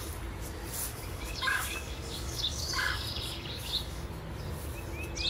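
Songbirds calling in the trees: short repeated chirps, with a few louder calls about one and a half and two and a half seconds in, over a steady low rumble of outdoor background noise.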